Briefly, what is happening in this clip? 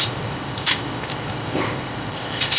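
Hard plastic toy capsule parts and packaging being handled: a few scattered light clicks and taps.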